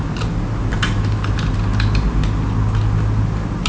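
Computer keyboard keys pressed in scattered, irregular taps as code is edited, over a low steady hum.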